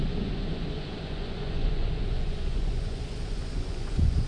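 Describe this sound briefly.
Wind buffeting the microphone in gusts.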